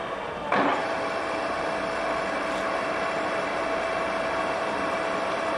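Mitsubishi radial drilling machine's spindle head: a whine falls in pitch and fades, then a sharp clunk comes under a second in. After that the machine runs on with a steady whine.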